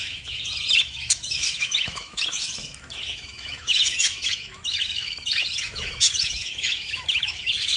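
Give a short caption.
A flock of budgerigars chattering: a dense, continuous mix of quick chirps and warbles.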